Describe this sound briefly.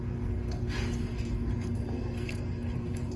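Hands pulling tender pressure-canned chicken drumstick meat off the bone: soft squishy tearing with scattered small clicks, over a steady low hum.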